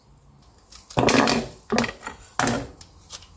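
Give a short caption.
Kangkong (water spinach) stems being snapped and the leaves plucked by hand on a wooden cutting board: scattered sharp snaps.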